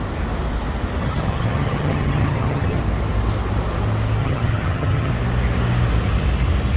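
Road traffic noise with a motor vehicle's engine running close by, a low steady hum strongest through the middle and easing near the end. The audio drops out for an instant just after the start.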